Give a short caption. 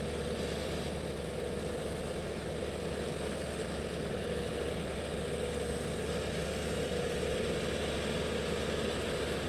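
Tractor engine running steadily while it drives a side-mounted olive lower-branch trimmer through the trees.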